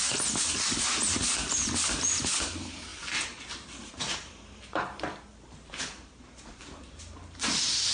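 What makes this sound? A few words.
balloon pump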